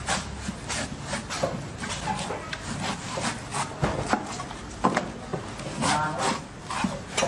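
Large knife chopping and shaving the husk off a green coconut against a wooden chopping block: an irregular run of quick cuts and knocks, two or three a second, with a heavier knock about five seconds in.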